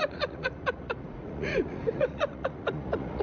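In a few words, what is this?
laughter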